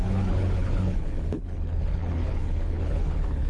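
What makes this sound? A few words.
car engine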